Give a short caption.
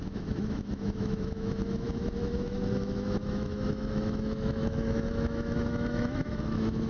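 Suzuki GSX650F's inline-four engine pulling at road speed, its revs climbing slowly and dropping back at a few gear changes, over steady wind rush.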